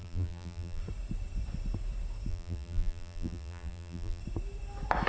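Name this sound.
bowl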